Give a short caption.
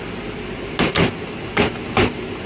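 Small clicks and taps of plastic gears and levers in a VCR tape-transport mechanism being turned and moved by hand.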